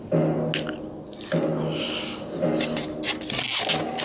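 A fork rubbing and scraping in a takeout container of oxtail and rice, in rough bursts that are loudest about three and a half seconds in, over a television playing in the background.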